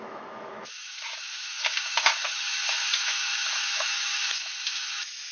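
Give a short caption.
MIG welder tack-welding threaded bungs into a lower control arm.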